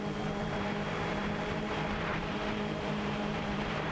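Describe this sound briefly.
DJI Phantom 2 quadcopter's motors and propellers buzzing steadily in flight, heard from the camera on board, mixed with wind on the microphone.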